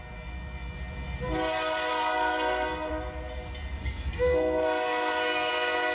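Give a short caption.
Diesel locomotive's air horn sounding for a grade crossing: a long blast, a short one and another long one, each a chord of steady notes.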